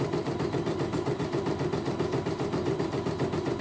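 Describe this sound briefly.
CNY computerized embroidery machine stitching a test design.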